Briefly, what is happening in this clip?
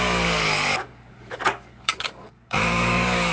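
Battery-powered Vevor SL1930 mini press tool with three-quarter-inch jaws pressing copper press fittings.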